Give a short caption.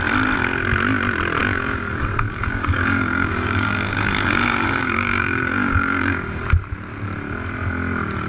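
Honda TRX450R quad's single-cylinder four-stroke engine running hard under race load.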